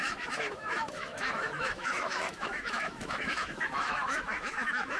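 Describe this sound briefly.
A large mixed flock of domestic geese, ducks and chickens calling all at once, geese honking over a constant overlapping chatter of short calls: the birds crowding the keeper at feeding time.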